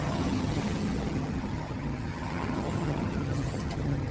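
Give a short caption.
Tow truck's engine running steadily, its sound deep and low with an even hiss above it.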